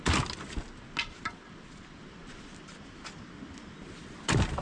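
Large dry tree branches knocking and clattering as they are handled and put down: a sharp clatter just after the start, two lighter knocks about a second in, and a louder clatter near the end.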